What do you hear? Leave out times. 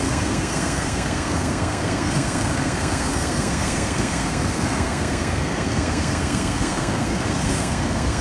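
A blast furnace tap hole being opened by machine, flame and sparks spraying from the hole, makes a loud, steady roar with a deep rumble and no clear pitch or rhythm.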